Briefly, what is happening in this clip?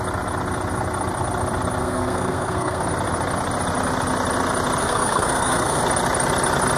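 The diesel engine of a 2016 Freightliner Cascadia truck tractor catches as it starts.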